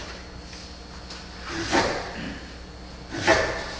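Three short scrapes of hand tools on wood, about a second and a half apart: a marking knife scoring a pine board and tools being shifted on the table.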